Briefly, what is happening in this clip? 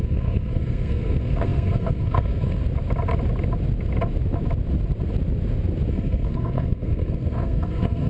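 Airflow over a glider-mounted camera's microphone during a hang-glider flight: a steady, loud low rumble of wind buffeting.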